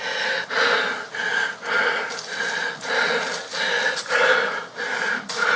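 A man's heavy, rhythmic panting, about one breath every two-thirds of a second, the breathing of someone winded from climbing up onto a bunk bed.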